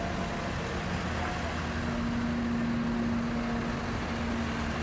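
Caterpillar tracked excavator's diesel engine running under load as the machine climbs a steel ramp, with a steady hum that grows stronger about two seconds in.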